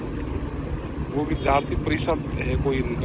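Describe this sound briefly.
Indistinct voices of people talking in a crowd, heard over a steady low outdoor rumble.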